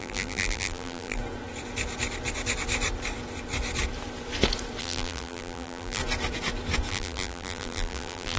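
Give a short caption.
Pencil scratching on a small carved wooden bee, drawing stripe lines around its body in short faint strokes with pauses between them.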